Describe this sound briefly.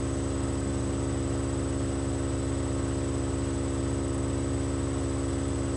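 Steady electrical hum with a faint high-pitched whine above it, unchanging throughout; no other sound stands out.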